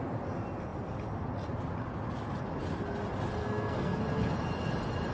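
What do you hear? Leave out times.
City street traffic with vehicle engines running.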